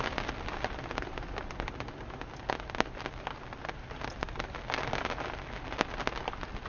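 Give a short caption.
Rain falling on the flexible fabric of a tent roof: a dense, steady hiss made of countless individual drop taps that swells and eases, over a low steady rumble.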